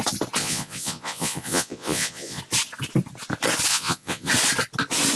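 Cardboard shipping box being opened by hand, its flaps pulled apart: faint, quick, irregular scraping and rustling of cardboard.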